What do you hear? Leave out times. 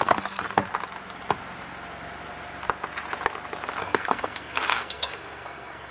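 A car tyre rolling slowly over food and plastic objects on concrete and crushing them, heard as several separate bursts of crunching and crackling.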